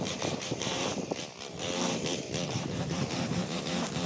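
Small gas string trimmer engine running, its pitch rising and falling as the throttle is worked, with wind buffeting the microphone.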